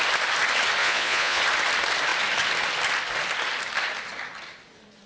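A large audience applauding steadily, then dying away about four and a half seconds in.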